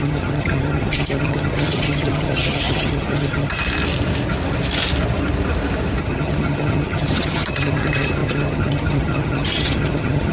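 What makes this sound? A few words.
almonds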